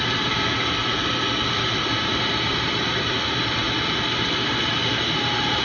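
Minute Key kiosk's key-cutting machine running: a steady whirring hiss with a few faint steady high tones.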